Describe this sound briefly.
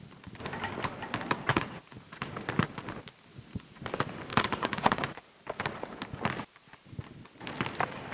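Several basketballs bouncing on a hardwood gym floor during dribbling drills: a rapid, irregular patter of thuds, broken by a few short gaps.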